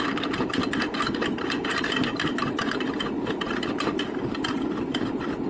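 Hands tightening the thumbscrews that clamp the resin vat onto an Elegoo Saturn resin 3D printer: a run of faint, quick clicks and small scrapes, over a steady low hum from the printer's fan.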